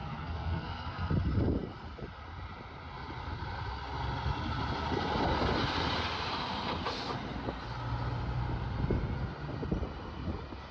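Diesel engine of a Kenworth cab-over truck hauling two refrigerated trailers, running steadily under load as it drives close past. It gets louder as it comes alongside about five to six seconds in, and there is a short hiss about seven seconds in. A loud burst comes about one and a half seconds in.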